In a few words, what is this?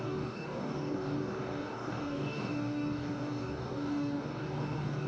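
vacuum cleaner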